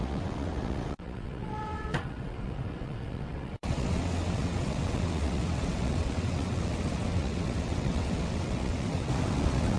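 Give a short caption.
Rhine Falls' roar: a dense, steady rush of falling water that breaks off and resumes abruptly a few times.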